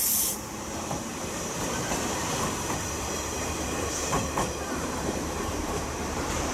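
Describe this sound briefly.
JR West 105 series electric commuter train passing close and pulling away.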